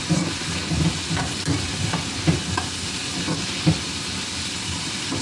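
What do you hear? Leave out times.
Diced vegetables sizzling in a non-stick skillet while they are stirred with a spatula, with light scrapes and taps of the spatula on the pan.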